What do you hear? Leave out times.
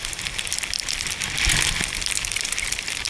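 Skis sliding through deep powder snow, a steady hiss broken by irregular crunches, crackling and a few louder knocks, picked up close on a body-worn camera.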